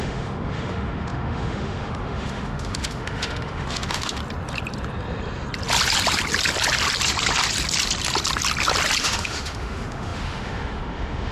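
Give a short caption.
Shallow river water running over stones.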